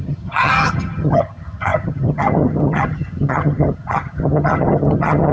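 German shepherd growling in short rough pulses, about two a second, while holding a bite on a helper's padded sleeve.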